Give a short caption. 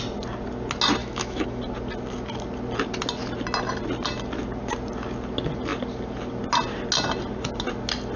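Close-miked eating sounds: scattered mouth clicks and smacks as french fries are picked up and chewed.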